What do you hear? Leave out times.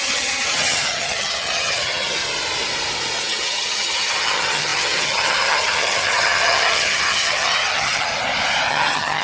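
Jet turbines of a Flyboard Air hoverboard running in flight: a loud, steady rushing hiss whose tone sweeps down and back up as the flyer passes overhead and moves off.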